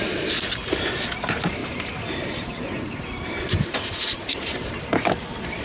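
Scattered light clicks and taps as small metal carburetor parts are handled and set down in a plastic parts tub, over faint steady background noise.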